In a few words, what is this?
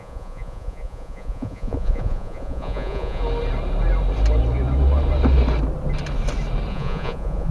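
turn signal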